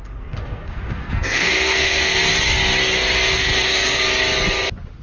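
Bosch Aquatak 110 electric pressure washer running while the trigger is held: the pump motor's steady whine under the loud hiss of the water jet. It starts about one and a half seconds in and cuts off suddenly about three and a half seconds later when the trigger is released.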